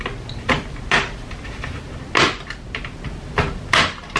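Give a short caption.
Plastic bottom case of an HP 15-BS laptop clicking as a thin metal pry tool is worked along its seam, its retaining clips snapping loose: about eight sharp clicks at uneven intervals.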